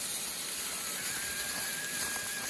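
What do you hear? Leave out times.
Traxxas X-Maxx RC monster truck driving, its electric motor and drivetrain whining while the rake tied behind it drags and scrapes over gravel and leaves.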